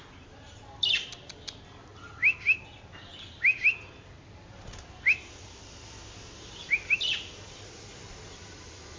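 Budgerigars chirping: about eight short, rising chirps, mostly in quick pairs.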